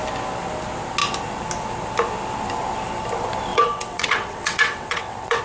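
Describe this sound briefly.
A spoon scraping and tapping thick blended avocado salsa out of a blender jar into ceramic bowls.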